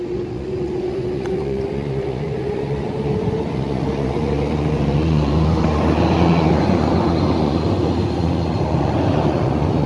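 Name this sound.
vehicle engine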